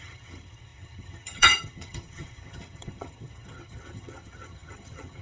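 A utensil stirring and beating thick hilbet paste in a pot: faint, repeated scraping knocks, with one louder short ringing clink about one and a half seconds in.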